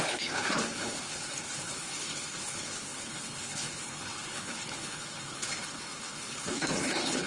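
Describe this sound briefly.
Hot oil sizzling steadily in a deep pan of frying potato chips, while fried chips are tipped off a wire skimmer onto a plate.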